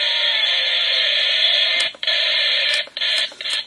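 Static hiss from a Lalaloopsy toy alarm clock radio's small, tinny speaker while it is tuned between stations, with a sharp click about two seconds in. The hiss breaks up into short bursts in the last second.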